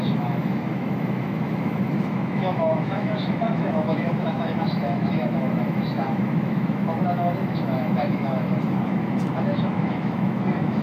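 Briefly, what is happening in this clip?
Running noise inside a passenger car of an N700A-series Shinkansen train: a steady rumble with a constant low hum underneath.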